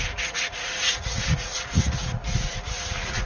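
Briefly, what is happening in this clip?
Hand-sanding a plywood tabletop with a sandpaper block: quick back-and-forth strokes making a scratchy rasp.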